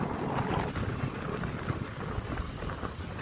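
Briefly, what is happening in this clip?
Wind rushing over the microphone of a moving motorcycle, with its engine and road noise and those of other motorcycles riding close by.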